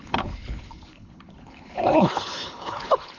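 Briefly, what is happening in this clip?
Spinning reel being cranked, a steady whir from its gears and line as a hooked brown trout is brought to the boat.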